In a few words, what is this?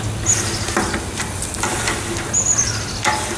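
birds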